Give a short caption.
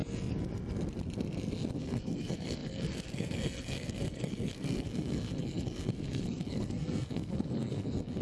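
Wind buffeting a helmet-mounted camera on a moving motorcycle, a steady heavy rumble, with the bike's engine note faintly rising and falling beneath it.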